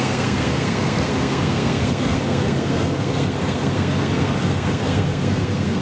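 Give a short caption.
Pickup-based pulling truck's engine running loud and steady through open exhaust stacks.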